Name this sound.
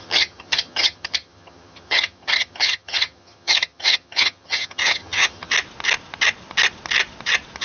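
knife scraping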